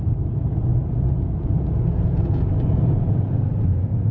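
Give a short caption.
Road noise inside a moving car's cabin: a steady low rumble of engine and tyres.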